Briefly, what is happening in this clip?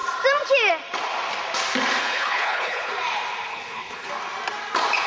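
Tennis ball struck by a racket in a large indoor tennis hall.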